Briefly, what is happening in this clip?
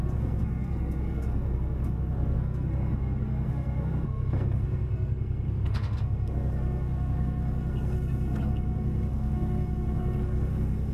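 Fishing trawler's engine and deck machinery running with a steady low drone.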